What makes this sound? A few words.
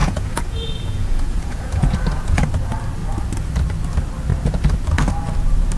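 keyboard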